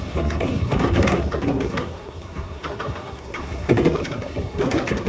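A vehicle's engine running as it drives along, with a steady low rumble and frequent knocks and rattles.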